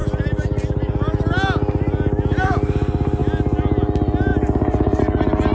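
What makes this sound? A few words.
engine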